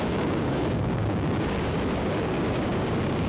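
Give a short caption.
Loud, steady wind rush of skydiving freefall buffeting a helmet-mounted camera's microphone.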